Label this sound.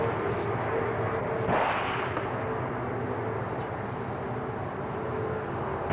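bang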